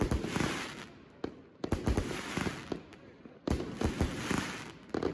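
Firework cake firing shot after shot, about four in a steady sequence roughly every second and three quarters. Each shot is a cluster of sharp bangs followed by a spray of crackling from the bursting stars.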